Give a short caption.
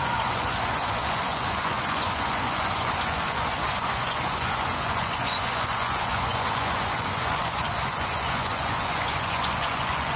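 Backyard water fountain splashing steadily, a continuous patter of falling water drops.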